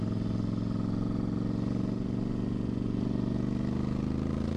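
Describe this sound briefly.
Royal Enfield Interceptor 650 parallel-twin engine running through a loud aftermarket Atom full-system exhaust while being ridden. The note rises and falls with the throttle.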